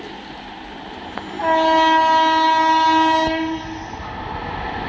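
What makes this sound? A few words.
train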